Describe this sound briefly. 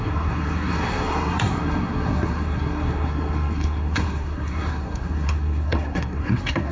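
Scattered sharp clicks and clacks of hand tools and plastic fittings in an engine bay, as the coolant expansion tank's electrical connector and hose clamp are worked loose, over a steady low hum.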